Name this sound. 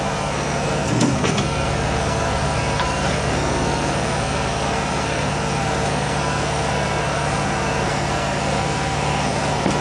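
air hammer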